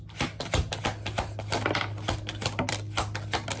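A deck of tarot cards being shuffled overhand by hand: an irregular run of sharp card clicks and slaps, several a second.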